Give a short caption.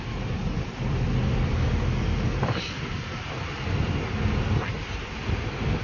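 Road and engine noise of a moving truck, with wind rumbling on the microphone.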